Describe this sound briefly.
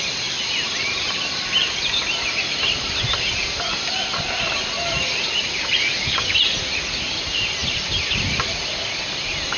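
Outdoor ambience of many birds chirping and twittering over a steady high insect drone.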